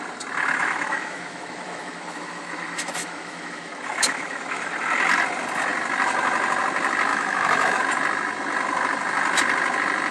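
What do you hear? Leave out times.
Tractor engine running steadily as the tractor drives through deep snow.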